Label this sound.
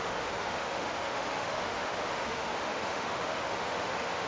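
stream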